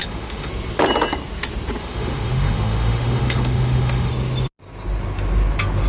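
A steel spanner clinks against the differential's crown wheel and carrier bolts, with one sharp ringing metal clank about half a second in and a few lighter clicks. Behind it runs a steady vehicle engine hum. The sound drops out briefly near the end.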